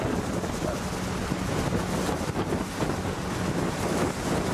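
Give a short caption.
Wind buffeting the microphone over the steady hum of a following motorboat's engine, with water rushing.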